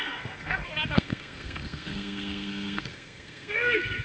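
Distant shouting on a football pitch: a few short calls in the first second or so and another just before the end. A steady pitched tone sounds for about a second in the middle.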